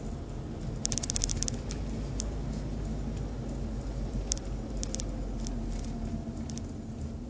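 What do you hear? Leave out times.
Steady road and engine rumble inside a moving car's cabin, with a few brief knocks.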